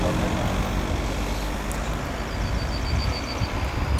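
Wind buffeting the microphone in an open field, a steady, uneven low rumble. A short run of about eight quick high-pitched chirps rises above it in the middle.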